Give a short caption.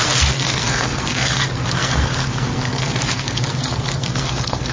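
Paper crinkling and rustling in small irregular crackles close to the microphone, over a low steady hum.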